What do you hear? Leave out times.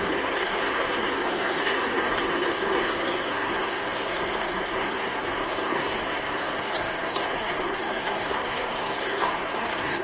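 Crane Galaxy toilet tank refilling: water hissing through the fill valve with faint steady tones in the hiss, and the refill tube running into the overflow tube.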